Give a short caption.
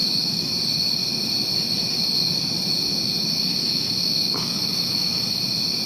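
Steady, unbroken chorus of night insects, crickets trilling high and continuously.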